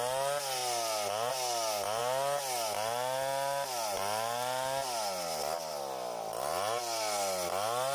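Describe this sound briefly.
Stihl 070 two-stroke chainsaw ripping boards freehand.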